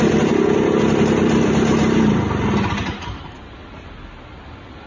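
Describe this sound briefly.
Vespa 50 Special's two-stroke single-cylinder engine idling through a performance exhaust pipe, giving a sporty sound.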